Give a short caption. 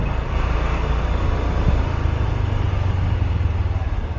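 Road traffic noise heard while moving through city streets.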